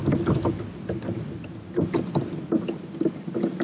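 Water lapping against a kayak's hull, with irregular light knocks and taps from the boat and gear being handled; the sharpest knocks come right at the start, about two seconds in and shortly after.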